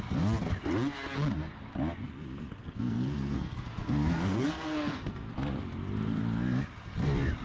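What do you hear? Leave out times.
Enduro motorcycle engine revving hard, its pitch climbing and dropping back again and again as the throttle is worked.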